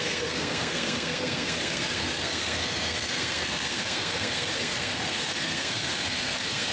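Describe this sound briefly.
N-scale model trains running on the track: a steady hiss of metal wheels rolling on the rails, with a faint motor hum.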